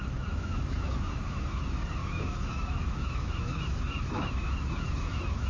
Whitby, UK - St Marys Church clock striking 12:00 ...
St Mary's clock striking midday ... voices ... people walking around the church yard ... noises from the harbour ... open lavalier mics clipped to sandwich box lid ... perched on rucksack ...